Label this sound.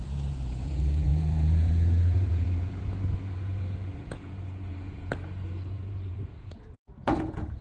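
car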